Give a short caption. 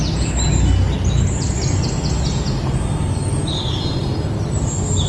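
Small birds chirping with short, rapid trills again and again, over a steady low background rumble.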